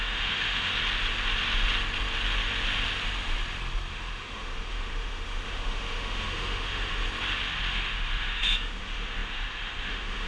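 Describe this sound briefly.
Motorcycle running along at road speed, wind rushing hard over the camera microphone; the engine note rises and falls with the throttle.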